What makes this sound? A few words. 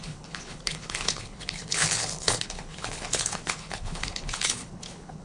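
foil wrapper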